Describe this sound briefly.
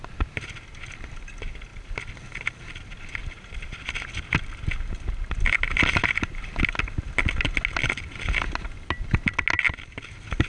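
Mountain bike descending a rocky dirt trail: tyres rolling and crunching over dirt and loose stones, with many sharp clicks and knocks as the bike rattles over rocks.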